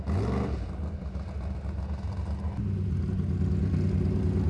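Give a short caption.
Engine of a red modified Jeep off-road race car revving hard on a dirt and gravel course, its pitch climbing in steps through the gears.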